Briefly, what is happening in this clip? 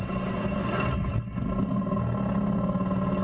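Lawn tractor engine running steadily under way as the tractor drives along a dirt trail.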